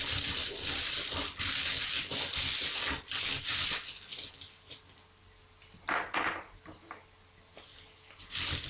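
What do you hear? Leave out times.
Dice rattling and clattering as a hand rummages and shakes them in a bag.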